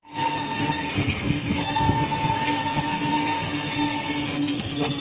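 Auto-rickshaw engine running and road noise heard from inside the moving rickshaw, a steady drone with a humming tone. The sound cuts out for a split second at the very start.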